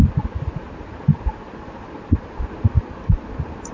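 Soft, low thumps at irregular intervals, about a dozen, over a steady faint hiss: a computer mouse being clicked and handled on a desk.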